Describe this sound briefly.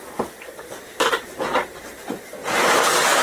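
A tool kit being handled: a few light clicks and knocks.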